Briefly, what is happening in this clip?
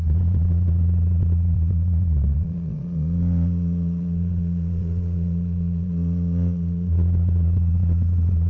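Yamaha Tracer 900 GT's inline-three engine through an Akrapovic exhaust, heard while riding.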